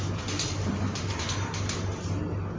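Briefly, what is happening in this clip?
Scattered light clicks and ticks as Alexandrine parakeets climb about their wire cage, over a steady low hum.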